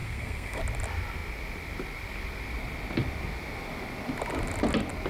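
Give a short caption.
Night insect chorus, a steady high chirring.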